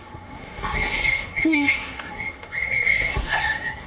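Bedding rustling as a woman stretches and sits up in bed, with a short low hum from her partway through. A thin, high whistle-like tone keeps sounding and breaking off.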